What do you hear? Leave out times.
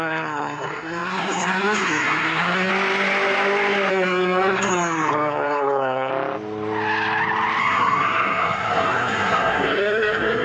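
Drift cars sliding sideways at high revs: engines revving up and down over and over as the drivers work the throttle, with continuous tyre squeal from the spinning rear tyres. The engine pitch keeps swinging with brief breaks between runs.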